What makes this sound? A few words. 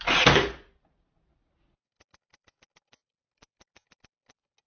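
nail gun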